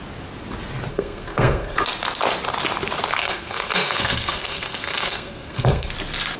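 Clear plastic shrink-wrap being torn and peeled off a cardboard smartphone box, crinkling in a run of sharp crackles from about one and a half seconds in to about six and a half seconds in, with a last short rustle near the end.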